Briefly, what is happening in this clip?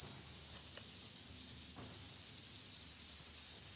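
A steady, high-pitched chorus of insects, an even shrill hiss that does not change.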